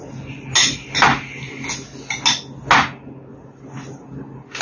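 Metal ladle knocking and scraping against the inside of a clay pot while ladling out braised pork and corn: a series of sharp clinks, with a louder cluster near the end.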